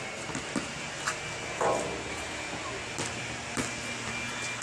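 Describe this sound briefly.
A basketball bouncing on an outdoor asphalt court during a solo shootaround: single sharp bounces and knocks at irregular intervals, a dozen or so, over a steady background hiss.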